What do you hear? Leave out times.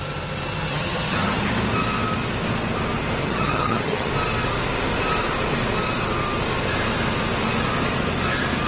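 Broken limestone clattering and knocking as an excavator bucket tips it into a JCB articulated dump truck's steel body.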